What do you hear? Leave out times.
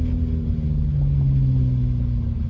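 Car engine and road noise heard from inside the cabin while driving.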